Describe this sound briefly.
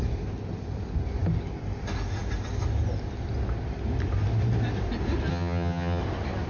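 Steady low rumble of road traffic, swelling now and then as vehicles pass.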